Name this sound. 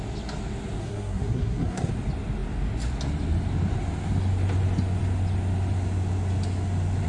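milling machine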